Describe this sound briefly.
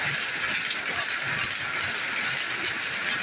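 Many power looms running together: a loud, dense, steady mechanical clatter with no let-up.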